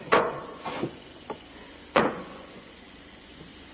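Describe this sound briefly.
Glassware being set down on a table.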